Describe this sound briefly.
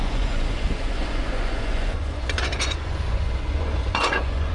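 Scattered metallic clinks and clanks of chain, hook and snatch-block rigging being handled, several through the stretch, over the steady low running of a heavy tow truck's engine.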